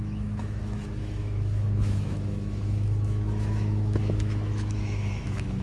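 Steady low mechanical hum, with a faint click or two in the second half.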